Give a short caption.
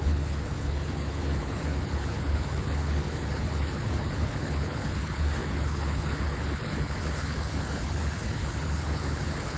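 Heavy machinery engine running steadily on a working barge: a continuous low drone with a constant hiss over it.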